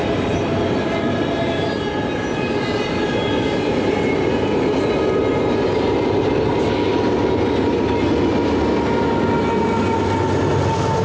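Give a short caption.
Freight train of autorack and double-stack container cars rolling past at speed: a steady, loud rumble and clatter of wheels on the rails, with faint long steady tones running over it.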